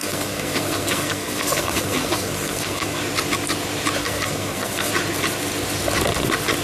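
A guinea pig eating hay: rapid, crisp crunching and rustling of dry hay, several small clicks a second, with one louder, lower rustle about six seconds in.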